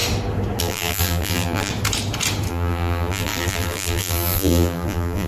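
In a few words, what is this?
screwdriver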